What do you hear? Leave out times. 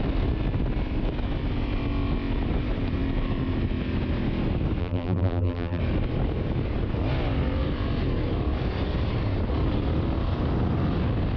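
Motorcycle engine running at highway speed, its pitch drifting up and down a few times with the throttle, under a heavy rush of wind on the microphone.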